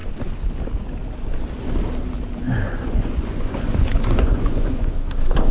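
Wind buffeting the mic of a mountain bike's POV camera, over the rumble of tyres on a wet gravel trail, with a few sharp rattles and clicks from the bike.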